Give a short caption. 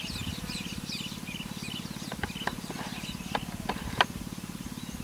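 Birds chirping in quick repeated series over a steady low rumble.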